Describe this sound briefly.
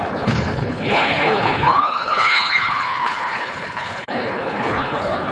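Indoor volleyball rally in a hardwood-floored gym: the ball is served and struck with sharp smacks, sneakers squeak on the floor, and players and spectators shout and cheer, echoing in the large hall.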